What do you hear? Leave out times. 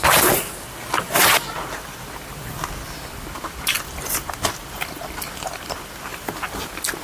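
Close-up chewing and mouth clicks of people eating rice and pork curry with their hands.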